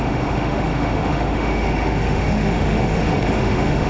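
Rescue helicopter's rotor and turbine engine running steadily as it comes down to land.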